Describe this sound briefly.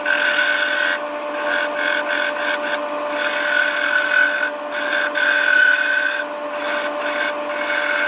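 Wood lathe spinning with a steady motor whine while a turning chisel shaves the wooden goblet's foot and stem, a scraping hiss that breaks off and resumes many times as the tool comes on and off the wood.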